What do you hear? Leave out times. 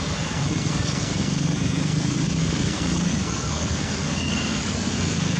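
Steady low engine rumble of road traffic, swelling gently in loudness.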